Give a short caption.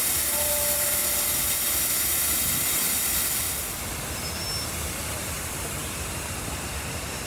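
A steady high hiss over a low rumble of city noise.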